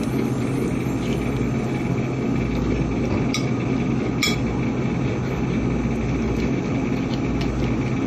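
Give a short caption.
Metal spoon clinking against a ceramic plate while avocado is scooped.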